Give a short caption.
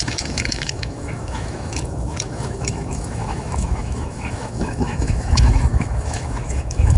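A Caucasian Ovcharka and other dogs playing on grass.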